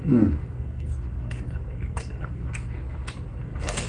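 Wet chewing of a mouthful of enchilada, with a short falling "mmm" hum about half a second in and scattered soft mouth clicks. A louder scratchy noise starts near the end.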